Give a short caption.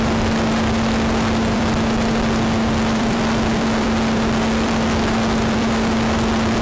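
Blade 360 CFX collective-pitch RC helicopter heard through its onboard camera's microphone: its electric motor and rotor give a loud steady hum held at one constant pitch, under heavy wind rush on the microphone.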